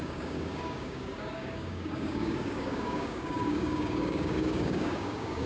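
Go-kart engine running at speed on a track, getting louder about three and a half seconds in.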